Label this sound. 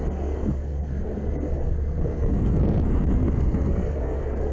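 fire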